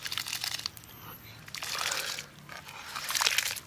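Washed broken rice being scraped by hand off a clay plate and dropped into a wok of water, the wet grains splashing and pattering into the water in a few uneven bursts.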